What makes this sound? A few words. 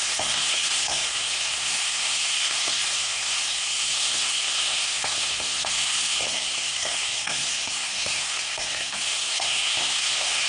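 frying vegetables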